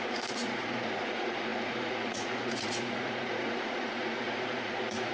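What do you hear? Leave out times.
Small metal tools and parts being handled on a TV repair bench: a handful of short, sharp metallic clicks and taps, some in quick pairs.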